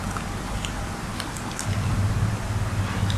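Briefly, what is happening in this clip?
A person biting into a burger and chewing it, with scattered small clicks and crackles.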